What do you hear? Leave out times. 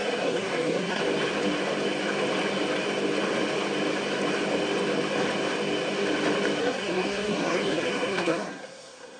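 Front-loading washing machine tumbling a load of clothes in water.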